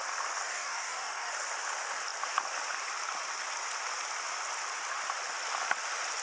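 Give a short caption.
Shallow mountain stream rushing steadily over rocks close by, with scattered faint ticks.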